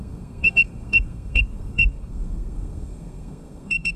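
Short, high whistle peeps of steady pitch from a duck whistle call blown to bring in ducks: five quick peeps, a pause of about two seconds, then three more.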